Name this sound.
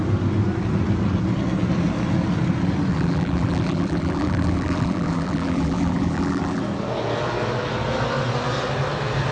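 race car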